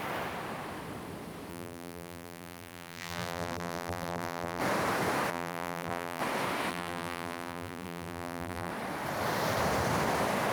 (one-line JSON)
{"title": "Ponso no Tao, Taiwan - Sound of the waves", "date": "2014-10-28 16:09:00", "description": "In the beach, Sound of the waves\nZoom H2n MS +XY", "latitude": "22.05", "longitude": "121.52", "altitude": "9", "timezone": "Asia/Taipei"}